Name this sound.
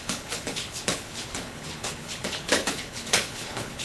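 juggling balls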